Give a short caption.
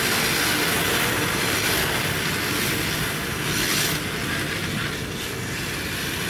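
RC drift cars on D-Like RE-R Hybrid chassis sliding on asphalt: a steady rushing hiss of hard plastic drift tyres scraping the surface, mixed with the whir of the electric drivetrain.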